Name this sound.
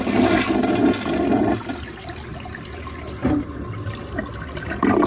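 toilet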